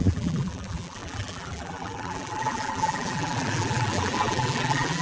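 A motor vehicle's engine running, with a steady whine that slowly rises in pitch from about one and a half seconds in as it revs up.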